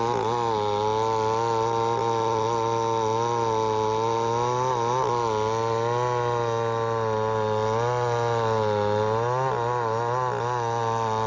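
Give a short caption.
Large two-stroke chainsaw running at high revs while cutting deep into a big log. The engine note wavers up and down continuously as the chain bogs in the cut and picks up again.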